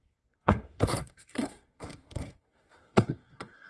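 A series of about six short knocks and thunks as a cardboard kit box is handled and a metal tin and a plastic bottle are taken out and set down on a workbench.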